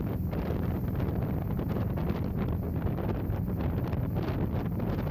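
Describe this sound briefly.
Motorboat running fast across a lake: a steady rush of wind on the microphone and hull spray over the engine's low hum.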